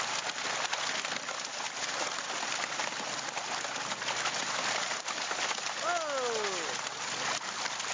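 Water pouring down a metal fish-stocking chute with live rainbow trout, a steady loud rush of splashing water. About five and a half seconds in, a short falling voice-like cry.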